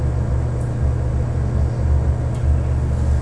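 A steady low hum with no speech, and a single short click near the end.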